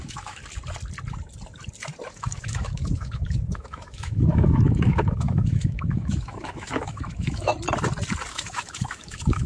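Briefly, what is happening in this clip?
Shallow seawater splashing and trickling around wading feet and a net bag, with many scattered small clicks.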